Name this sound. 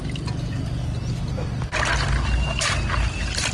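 pouring water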